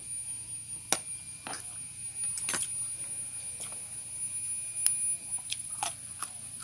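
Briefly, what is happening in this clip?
Crunchy close-up chewing and biting of raw long beans: a run of short, irregular crisp clicks.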